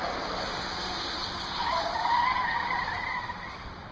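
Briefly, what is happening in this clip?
Tyres of an electric Shelby Cobra squealing as the car turns hard.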